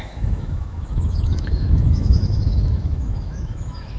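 Wind buffeting the microphone as a gusty low rumble, strongest in the middle, with a small bird singing a run of high chirps over it.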